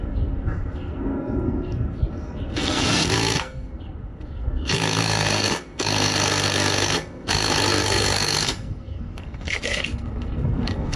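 Cordless impact wrench hammering on a push mower's blade bolt, tightening the blade onto its adapter. There is one short burst, then three long bursts with brief pauses, then a short final burst.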